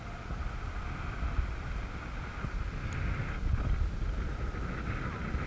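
Wind buffeting the camera's microphone while it hangs high on a parasail: an uneven low rumble with a steady faint hiss above it.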